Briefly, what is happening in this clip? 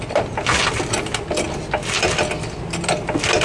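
Hydraulic trolley floor jack being pumped by its long steel handle: a run of irregular metallic clicks and clanks as the van is raised.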